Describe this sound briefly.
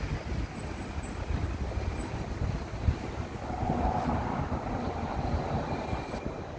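Outdoor city-street background: a low, uneven rumble with no clear single event.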